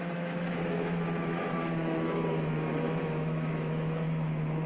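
Boat engine running at a steady, even pitch, a constant hum.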